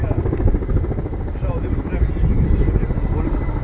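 Firefighting helicopter, heard at a distance, its rotor beating steadily as it flies low over the sea to refill its slung water bucket.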